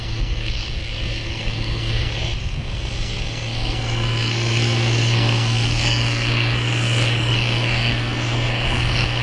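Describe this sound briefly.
Turbocharged International Harvester diesel farm tractor pulling a weighted sled at full load, its engine giving a loud, steady drone.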